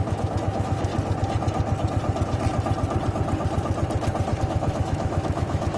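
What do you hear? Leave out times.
Single-cylinder two-stroke hot-bulb engine of a 1954 Lanz Bulldog 3606 tractor running with its steady, evenly spaced beat while it drives a cable winch.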